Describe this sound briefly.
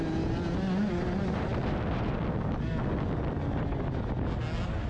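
Dirt bike engine at racing revs, its pitch climbing and dropping again and again as the throttle opens and closes through the gears, with wind rushing over the microphone.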